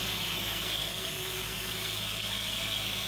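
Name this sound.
circular sawmill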